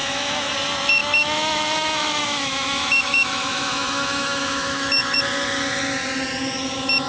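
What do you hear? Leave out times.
Cfly Faith 2S quadcopter's propellers buzzing steadily as it descends on automatic low-battery return-to-home.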